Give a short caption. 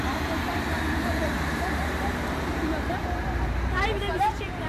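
Steady roadside street noise, a low rumble and hiss of road traffic, with voices calling out now and then.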